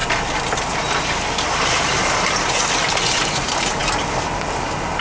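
Cabin noise of a 4x4 driving slowly over a rough, rutted dirt track: a steady low rumble with frequent knocks and rattles from the body and loose gear as it bumps along.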